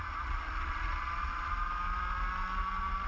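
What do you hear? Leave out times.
Racing kart's engine driven hard around a circuit.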